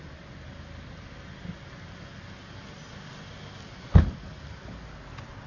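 Honda Civic sedan idling with a low, steady hum, broken by one loud, sharp thump about three and a half seconds in.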